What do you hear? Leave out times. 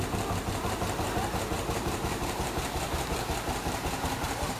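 Vintage tractor engine running with a rapid, steady chugging beat as it drives past, with crowd chatter.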